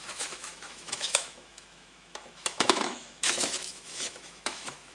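Paper sheets rustling as they are handled over a cardboard box, with scattered light clicks and taps and a few short louder rustles about a third of the way in and just past the middle.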